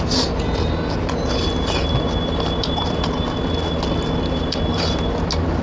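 Fingers squeezing and mixing rice with mutton curry on a plate: soft, scattered squishes and small clicks over a steady low background hum. A faint thin high tone runs through the middle.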